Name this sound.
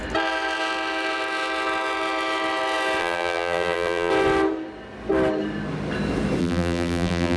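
train horn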